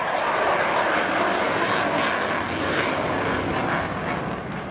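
Jet aircraft engine noise, a steady rushing sound that fades out near the end.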